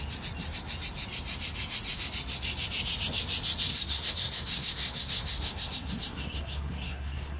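A hand rattle or shaker shaken in a fast, even rhythm of about nine rasping strokes a second. It swells, then fades away near the end.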